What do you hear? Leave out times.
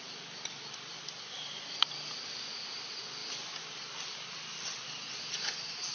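Insects trilling steadily at a high pitch.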